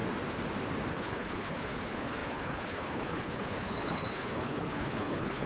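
Steady rushing noise of a fast whitewater river far below in the gorge.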